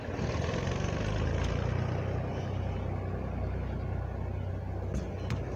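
A football is kicked: two sharp thumps about a third of a second apart, about four and a half seconds in, over a steady low rumble like a distant engine.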